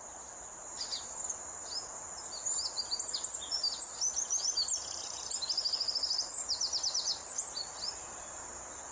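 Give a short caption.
A small hawk calling in repeated short series of three or four sharp falling notes, among busy quick high chirping, over a steady high insect buzz.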